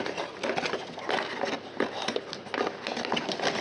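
Cardboard retail box and a small white plastic siren unit being handled as the unit is packed back into the box: irregular taps, scrapes and light rustles of cardboard and plastic.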